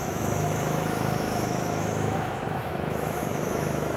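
A 9 PS rental go-kart's engine running steadily under throttle, heard from the driver's seat.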